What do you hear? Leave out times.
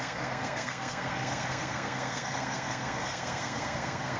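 Fire engine running steadily under a hissing hose stream.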